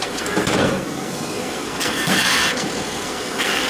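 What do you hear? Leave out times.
Kitchen handling noise: scattered knocks and clunks, about half a dozen sharp ones, between stretches of rustling, as food and containers are taken from a refrigerator and moved about on a kitchen counter.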